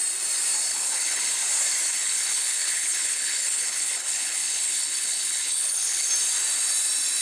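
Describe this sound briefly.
Loaded coal hopper cars rolling slowly past, their steel wheels screeching against the rails in a steady high-pitched squeal, with a few short knocks from the cars.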